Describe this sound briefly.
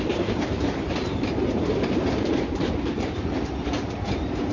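Electric multiple-unit commuter train running past close by, its wheels clacking over the rail joints.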